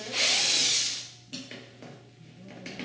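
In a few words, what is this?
cordless drill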